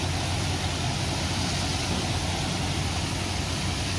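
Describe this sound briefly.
Sand-dredging pump engine running steadily with a low hum, under the constant hiss and rush of a water jet spraying into wet sand.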